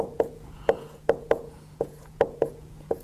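Marker pen writing numbers on a whiteboard: a quick series of short sharp taps and strokes as each figure is written.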